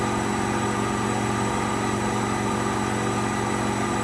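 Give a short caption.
AEG Lavamat 8000 Series front-loading washing machine in its final spin, the drum turning at a steady high speed. It gives a steady hum made of several constant tones, with no rise or fall in pitch.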